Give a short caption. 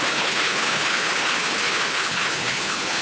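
Pump-up foam sprayer's nozzle hissing steadily as it lays foam on a car, while the electric bicycle pump attached to it runs with a faint whine to keep the tank pressurised.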